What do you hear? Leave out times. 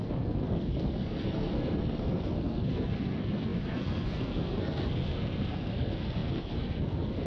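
Wind buffeting the microphone, a steady low rumbling that masks most other sound, with the sea washing against the rocks beneath it.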